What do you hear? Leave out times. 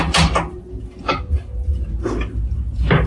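Mice scrabbling, climbing and jumping on the wire mesh and glass of a crowded tank trap: irregular sharp clicks and rattles.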